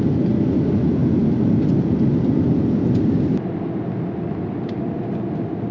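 Steady rushing cabin noise of a Boeing 787-9 airliner in cruise: airflow and engine sound, mostly low, with a few faint ticks. The level steps down slightly a little over halfway through.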